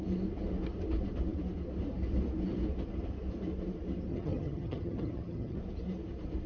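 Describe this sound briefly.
Enoshima Electric Railway Type 300 electric train running, heard from inside the car: a steady low rumble with wheel clicks over the rail joints.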